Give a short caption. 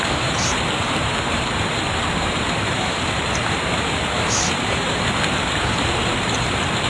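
Steady hiss of the recording's background noise, with a few faint short ticks above it.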